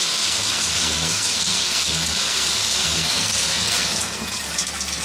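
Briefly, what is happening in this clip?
Massed clanging of the large metal bells worn at the waist by a troupe of carnival bell-ringers (zvončari), shaken as they march together in a dense, continuous jangle.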